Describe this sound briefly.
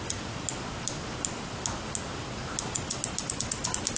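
Light, sharp clicks of an opened microwave-oven door microswitch, its snap-action spring contact being pressed and released by hand: a few spaced clicks.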